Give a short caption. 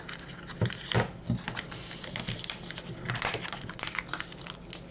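Plastic wrapper of a Milka chocolate bar crinkling and crackling as fingers handle it and unfold its folded back seam.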